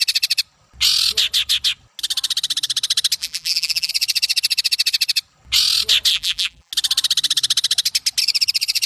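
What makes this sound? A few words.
songbird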